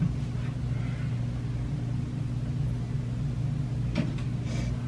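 Steady low hum and rumble of background room noise, with a faint click about four seconds in.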